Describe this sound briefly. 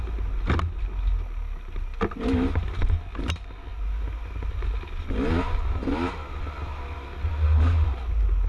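Dirt bike engine revving up and down again and again as the bike is ridden along a twisting trail, with sharp clacks and knocks scattered through it and a heavy low rumble of wind on the helmet camera.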